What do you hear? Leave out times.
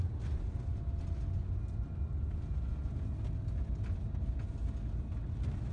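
Engine and road rumble heard from inside the cab of a van being driven along a narrow road.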